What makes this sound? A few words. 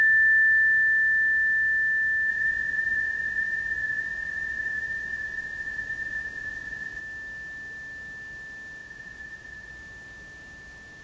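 chime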